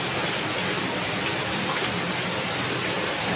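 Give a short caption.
Steady rush of a shallow forest stream running over rocks.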